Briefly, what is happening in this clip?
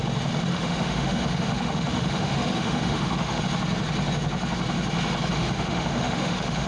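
Boeing Chinook HC4's tandem rotors turning and its twin turboshaft engines running, a loud, steady helicopter noise.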